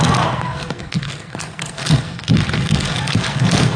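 Dancers' shoes striking the stage floor in a string of sharp clicks and low thuds at an uneven pace, a footwork break with little else under it.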